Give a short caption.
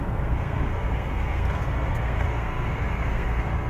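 Steady low rumble of a truck's engine and tyres on the road, heard from inside the cab while driving at speed.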